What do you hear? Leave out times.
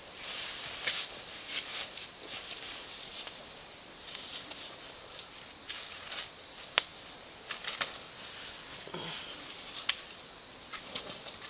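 Steady, high-pitched chorus of night insects trilling without a break.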